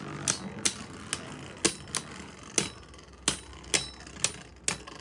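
Two Beyblade Burst tops, Brave Valtryek and Prominence Phoenix, spinning in a plastic stadium and colliding with sharp plastic clacks, about two a second at uneven spacing. The loudest clack comes near the end.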